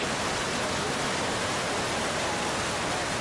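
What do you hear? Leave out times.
Floodwater pouring through the open sluice gates of the Vaal Dam wall and churning in the river below.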